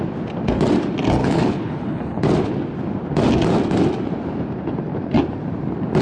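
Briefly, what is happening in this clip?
Aerial fireworks display: shells bursting in a rapid, irregular succession of bangs, with hardly a gap between them.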